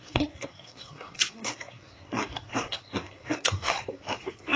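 Two people chewing hand-fed Maggi masala instant noodles: a quick, irregular run of faint, wet mouth clicks.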